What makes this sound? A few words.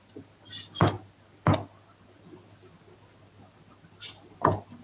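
clicks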